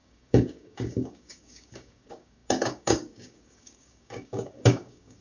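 Screwdriver working the screw of a plastic screw terminal block as a thick cable is clamped in, with gloved hands handling the cable: a scattered series of short clicks and knocks, the loudest about half a second in, around three seconds in and near five seconds in.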